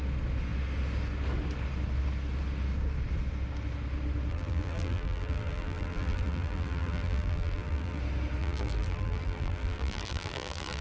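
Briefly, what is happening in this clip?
Kobelco SK210 hydraulic excavator's diesel engine running steadily under working load, a constant low rumble with a steady hum.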